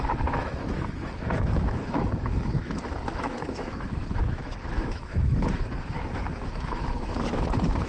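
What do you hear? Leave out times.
Mountain bike descending a rough dirt trail at speed: tyres rolling over dirt and rocks and the bike knocking and rattling over bumps, with steady wind on the microphone.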